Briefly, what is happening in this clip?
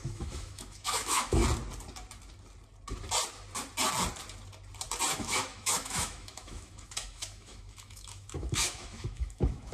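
Goods being handled while a balikbayan box is packed.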